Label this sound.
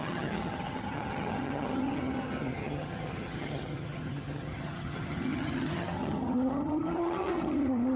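car engine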